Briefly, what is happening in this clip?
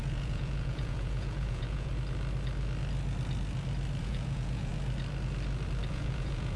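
Semi truck's diesel engine running steadily under way, a low, even hum.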